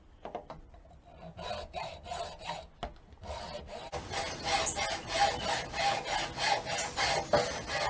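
Hacksaw cutting through the ground spike of a plastic raised-garden-bed stacking stake, in repeated back-and-forth strokes. The sawing starts faintly about one and a half seconds in and gets louder and steadier about halfway through.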